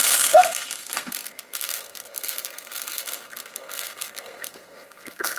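Small purple beads pouring out of a squeezed squishy ball and scattering onto a hard tabletop: a dense clatter at first that thins into scattered clicks and fades away.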